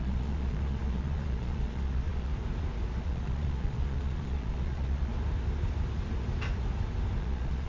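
Steady low rumbling noise, with one brief high click about six and a half seconds in.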